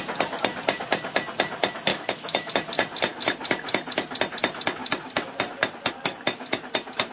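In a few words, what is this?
power hammer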